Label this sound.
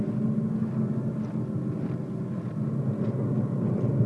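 drone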